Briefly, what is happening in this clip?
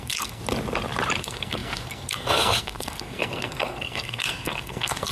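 Close-miked eating with the fingers: chewing soft biryani rice in curry sauce, with many small wet clicks and smacks from the mouth and fingers.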